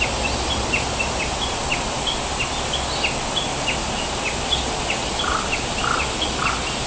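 Background outdoor ambience of a small bird chirping over a steady hiss: short, high, falling chirps repeat about three times a second, with a few fainter lower calls near the end.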